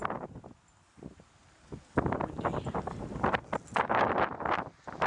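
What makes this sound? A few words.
wind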